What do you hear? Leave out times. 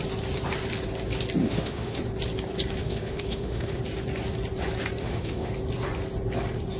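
Golden retriever puppies eating soft food from shared pans: a steady patter of small wet clicks and smacks from lapping and chewing over a low steady hum.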